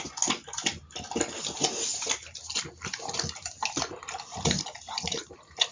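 Three-week-old American bully puppies lapping and smacking at a food bowl, an irregular run of small clicks and slurps.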